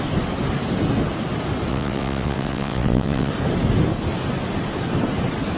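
Fast-flowing muddy floodwater rushing in a torrent: a loud, steady roar with no let-up.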